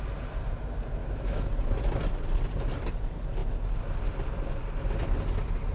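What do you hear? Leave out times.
Road vehicle driving: a steady low drone of engine and tyres.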